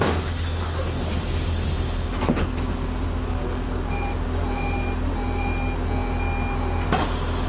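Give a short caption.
Tram interior noise.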